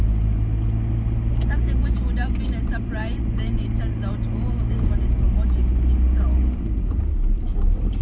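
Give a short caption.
Car cabin driving noise.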